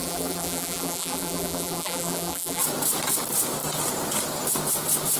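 Quick scraping strokes of a hand tool cleaning a horse's held-up front hoof. A few single scrapes come first, then fast runs of about five strokes a second, the longest near the end.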